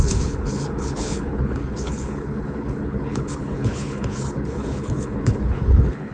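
Paper being handled at a desk while journaling: irregular light rustles and scratches, with soft bumps at the start and about six seconds in, over a steady low hum.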